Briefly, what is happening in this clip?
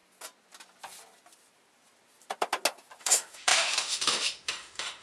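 Sheet metal clanking and rattling as it is worked in a sheet-metal bending brake and handled.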